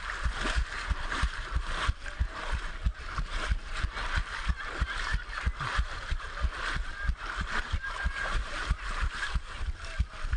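A pounding heartbeat picked up through the chest-mounted camera: quick, even low thumps, about three a second, the racing pulse of a runner mid-exertion. Underneath are the splash and slosh of wading through muddy water.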